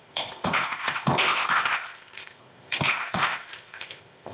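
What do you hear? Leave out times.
Hard peppermint candies dropped one at a time into a food processor's empty plastic bowl, each landing with a sharp clatter and a short rattle, at irregular intervals.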